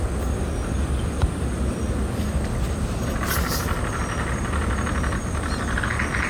Soundscapes > Nature
Sounds like to animals possibly frogs talking to each other he recording came from a family members house in Florida at 3 am in the morning, it was recorded with an iPhone.